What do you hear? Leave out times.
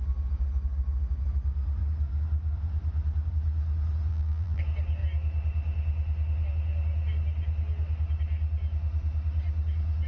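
Steady, heavy low rumble of a diesel locomotive engine running out of sight down the line.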